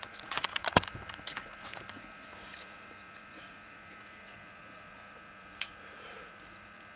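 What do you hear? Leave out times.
Eating sounds of a person eating rice by hand from a steel plate: scattered soft clicks and mouth noises.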